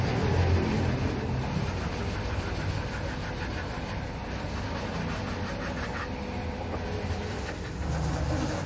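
A steady low mechanical rumble, like an engine or machine running.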